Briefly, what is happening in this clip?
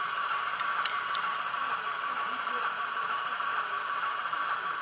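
Model train running on the layout track.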